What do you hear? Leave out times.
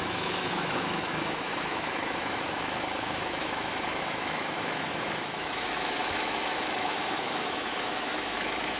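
Wood lathe running, with a hand-held turning chisel cutting into the spinning wooden blank: a steady scraping hiss of the cut over the machine's running.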